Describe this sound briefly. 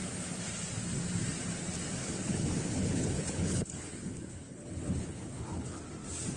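Storm noise of rain and wind.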